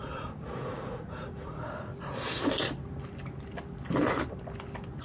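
Noodles being slurped: three short, loud slurps of creamy udon in the second half, each under half a second and about a second and a half apart.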